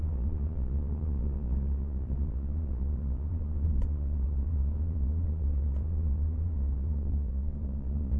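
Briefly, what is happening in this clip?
Steady in-cabin road and engine noise of a Mitsubishi Lancer Evolution X (CZ4A) cruising at expressway speed: a deep, even low rumble with a few faint ticks.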